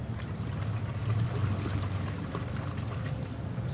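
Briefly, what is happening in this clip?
A low, steady motor drone runs throughout.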